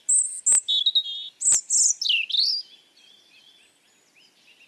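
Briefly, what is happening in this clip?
European robin singing.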